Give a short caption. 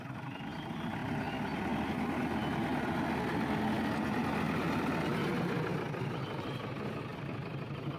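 JCB 3DX backhoe loader's diesel engine running as the machine drives.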